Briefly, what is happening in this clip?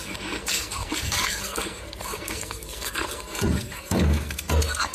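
Metal scraper blade scraping packed freezer frost, a run of crackly scrapes.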